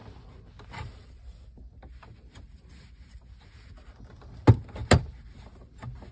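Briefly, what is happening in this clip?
Irregular sharp plastic clicks and knocks as a plastic pry tool levers the dashboard trim surround off around a Volkswagen head unit, with the trim's clips snapping loose.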